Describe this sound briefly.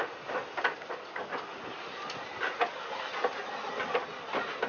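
Andrew Barclay 0-4-0 saddle tank steam locomotive moving slowly past, with irregular clanks and clicks from its wheels and motion over the rail joints and a steady hiss of steam.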